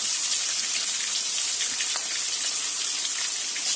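Marinated chicken pieces frying in hot oil: a steady sizzle with scattered small pops. Near the end it swells suddenly into a louder sizzle as another piece is dropped into the oil.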